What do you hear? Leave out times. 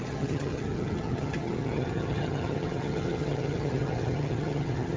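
Ikarus 415T trolleybus riding under way, heard from inside.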